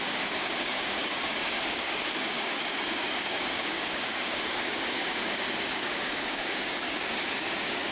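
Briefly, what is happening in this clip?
Steady rush of the Aharbal waterfall: the Vishav river pouring over rock ledges into a pool, a constant full-bodied water noise with no change in level.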